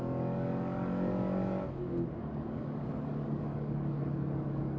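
Subaru BRZ's naturally aspirated flat-four on a full catless exhaust, heard from inside the cabin while the car is driven. The engine holds a steady note under throttle, drops off suddenly about two seconds in, then settles into a lower, steady drone.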